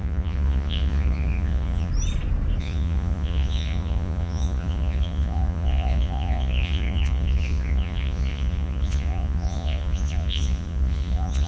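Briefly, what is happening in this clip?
Wind rumble on the microphone while a bicycle rides along a paved path.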